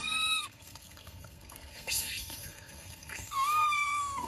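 Long-tailed macaque crying: two high-pitched, wavering calls, a short one at the start and a longer one about three and a half seconds in.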